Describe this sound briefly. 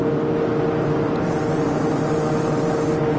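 Apollo Precision-5 Pro HVLP turbine and spray-booth exhaust fan running with a steady pitched drone.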